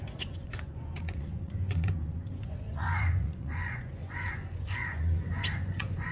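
A crow cawing: a run of evenly spaced calls, about two a second, starting about two and a half seconds in. Before it there are a few faint clicks.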